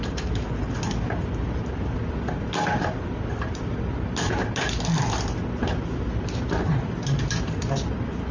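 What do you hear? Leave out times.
Wrench and metal hand tools clicking and clinking irregularly against the cylinder head of a small gasoline generator engine as its head bolts are worked loose, with a few louder metallic knocks.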